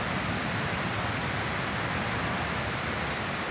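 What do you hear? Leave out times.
Heavy rain falling in a steady, even hiss.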